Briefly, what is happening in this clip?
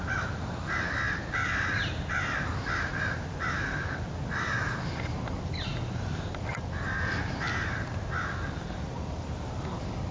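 Crows mobbing a bald eagle, giving rapid series of short caws in two long bouts with a pause between.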